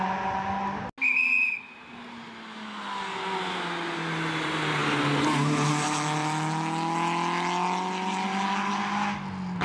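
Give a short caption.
Peugeot 106 rally car's engine revving hard on a tarmac stage, its pitch climbing and falling again and again as it accelerates and changes gear.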